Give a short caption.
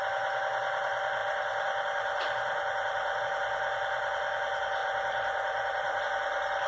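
HO-scale model freight train running past, with a steady diesel-engine sound for its G22 locomotives played by an Arktrens sound system, over the whir of the cars rolling on the track.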